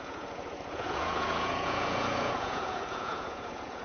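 Small learner motorcycle engine running while riding slowly. Its note swells about a second in and eases off again toward the end.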